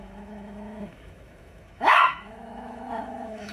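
An agitated dog growling steadily, with one sharp bark about two seconds in, followed by more growling.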